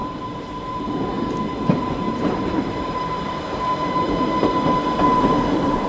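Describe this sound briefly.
Island Line Class 484 electric train running along the track: a steady rumble of wheels on rail under a constant whine.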